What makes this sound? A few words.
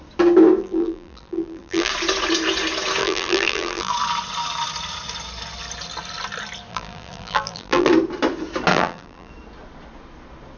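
pouring water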